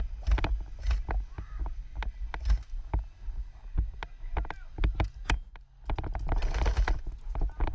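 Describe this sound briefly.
Airsoft gunfire.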